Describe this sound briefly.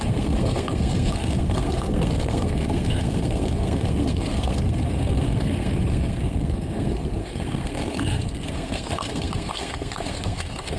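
Mountain bike riding fast down a dirt trail: a steady low rumble of wind and tyres on the dirt, with the bike clattering and rattling over bumps.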